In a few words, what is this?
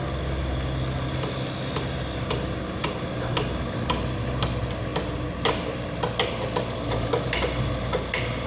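wheel loader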